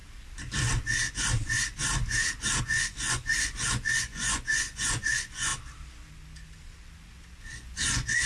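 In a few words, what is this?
file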